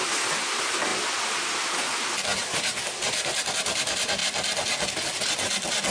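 Folding pruning saw cutting through a green bamboo pole in fast back-and-forth rasping strokes, starting about two seconds in. Before that, only a steady hiss of running water with a few light knocks of bamboo poles being handled.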